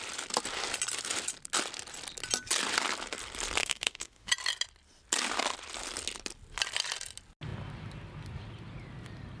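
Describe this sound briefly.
River clam shells clattering and clinking against a metal wok as they are stirred with a ladle, and later clinking in a basin as water is poured over them. The sound changes abruptly several times.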